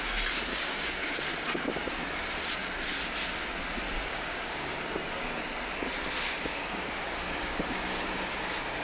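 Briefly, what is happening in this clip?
Road noise of a moving Chevrolet Cobalt taxi.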